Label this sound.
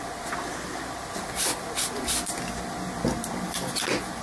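hand rubbing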